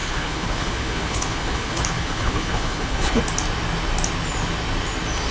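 Computer mouse buttons clicking: about ten sharp, irregularly spaced clicks with a louder one near the end, over a steady low hum.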